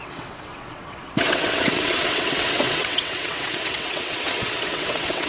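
Rounds of bread dough deep-frying in hot oil: a loud, steady sizzle with scattered crackles that starts suddenly about one and a half seconds in.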